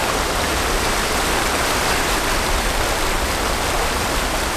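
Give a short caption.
A fast mountain creek rushing and splashing over rocks, a steady wash of water noise.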